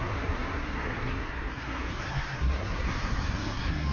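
Steady low rumble and hiss of a car's road and engine noise at low speed.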